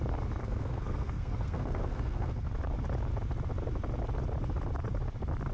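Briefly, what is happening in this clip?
Motorcycle riding over a rough gravel road, its engine running under wind noise on the microphone.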